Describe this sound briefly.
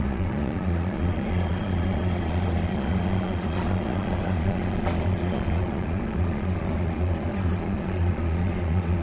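Steady low mechanical hum with an even hiss beneath it, unchanging throughout.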